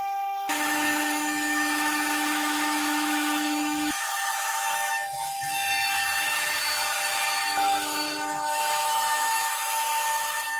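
CNC router spindle whining at high speed, then its bit carving an ornamental pattern into a wooden board. From about half a second in, a loud hissing cutting noise sits over the steady whine, and it cuts off suddenly near the end.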